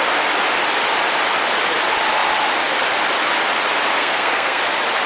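Steady, even rushing noise, like heavy hiss, with no breaks or distinct events.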